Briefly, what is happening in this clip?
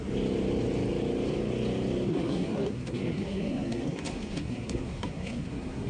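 An engine running steadily with a low, even hum.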